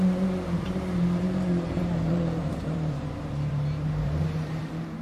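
Lamborghini Aventador LP750-4 SuperVeloce's V12, fitted with the factory race exhaust, running at low revs as the car cruises slowly past, a steady deep drone. Another car passes close by about four seconds in.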